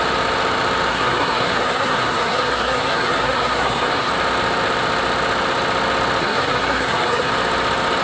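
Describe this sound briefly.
Engine of a bucket truck (aerial lift) idling steadily, with an even low throb.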